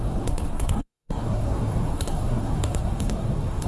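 A few light clicks of laptop keys, in small groups over a faint steady hiss. The audio drops out completely for about a quarter second just after the first group.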